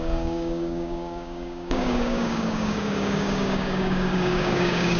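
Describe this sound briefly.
Motorcycle engines passing one after another, the pitch climbing as they accelerate and sliding down as each goes by.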